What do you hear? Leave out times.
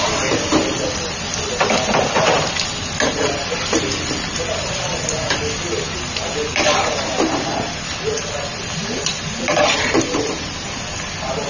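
Tempeh pieces sizzling in hot oil in a wok, a steady high hiss, with a metal spatula scraping and knocking against the pan as they are stirred and lifted out.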